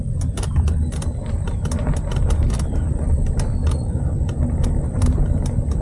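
Fat-tyre mountain bike ridden over a rough dirt path: a steady low rumble with irregular clicks and rattles from the bike, a few each second.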